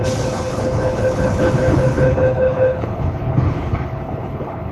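Inside a car of an MTR M-Train electric multiple unit: steady train noise with a held whine that cuts off about two and a half seconds in, and a hiss for a couple of seconds near the start.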